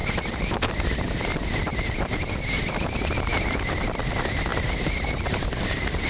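Strong wind buffeting a phone's microphone on the deck of a small passenger ferry under way, as a steady loud rumble with crackling gusts. A faint steady high whine runs beneath it.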